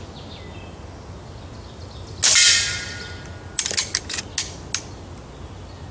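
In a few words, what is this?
air rifle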